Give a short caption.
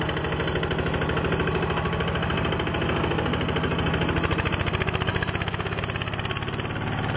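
Single-cylinder engine of a two-wheel walking tractor running steadily under load as it pulls a trailer of sacks through mud.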